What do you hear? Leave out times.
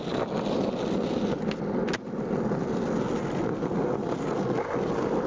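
Skateboard wheels rolling on asphalt: a loud, steady rolling noise with a few sharp clacks of the board.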